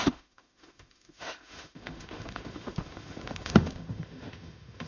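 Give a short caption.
Digging in stony ground.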